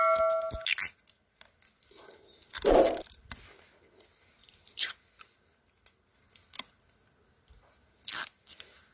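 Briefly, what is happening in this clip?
Grafting tape pulled off its roll and stretched around a walnut graft to bind it tightly: short crackling, tearing strokes at irregular intervals.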